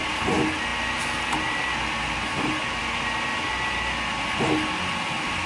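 Prusa i3 MK2S 3D printer printing: a steady whir of its cooling fans, with the stepper motors humming short tones that change pitch as the print head moves. There are a few soft knocks, about 0.5, 2.5 and 4.5 seconds in.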